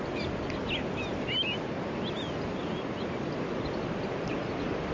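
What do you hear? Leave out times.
Surf breaking on a reef as a steady low rush of waves.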